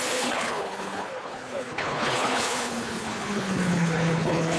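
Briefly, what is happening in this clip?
Lancia Delta Integrale Evo hill-climb race car with a turbocharged four-cylinder engine, accelerating hard and shifting up through the gears. The pitch climbs and drops with each shift.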